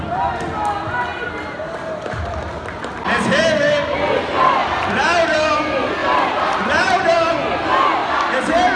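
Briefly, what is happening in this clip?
Live basketball game sound: the ball bouncing on the hardwood court, sneakers squeaking and players and spectators calling out. The sound cuts between plays a couple of times.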